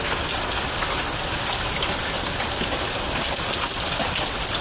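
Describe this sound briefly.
Hailstorm with rain: a steady hiss with many sharp ticks of hailstones striking a wooden deck and a lawn.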